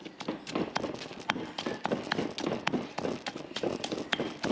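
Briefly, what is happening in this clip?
Stone mortar and pestle pounding soaked red chilies into curry paste.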